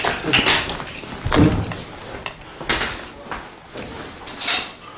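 Footsteps and the knocking and scuffing of gear as a player moves over a debris-strewn floor, with a sharp, loud click near the end.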